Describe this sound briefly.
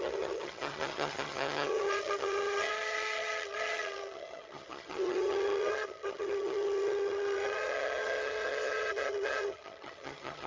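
Narrow-gauge steam locomotive's chime whistle blowing long, drawn-out blasts, several notes sounding together as one chord, broken by short gaps.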